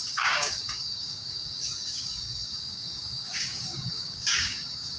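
A cricket chirring steadily as a constant high trill, over a few brief rustles as a large sheet is lifted and laid over the foam sofa frame.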